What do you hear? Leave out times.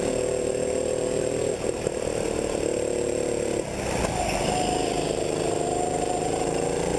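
Go-kart engine running hard through a lap, its note rising and falling as the driver accelerates and lifts for the bends.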